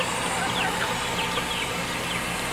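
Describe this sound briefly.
A flock of young Indian Giant chickens peeping and cheeping, many short falling chirps over one another.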